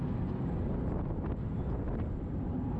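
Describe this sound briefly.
Wind buffeting the microphone on the open deck of a moving car ferry, over a steady low rumble.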